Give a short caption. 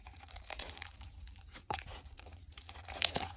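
Glue slime being worked and mixed by hand: scattered crackling, crinkling handling sounds.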